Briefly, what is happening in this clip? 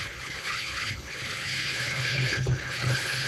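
Small electric gear motors of a four-wheeled line-following robot car whirring as it drives back and forth along the track, stopping and starting.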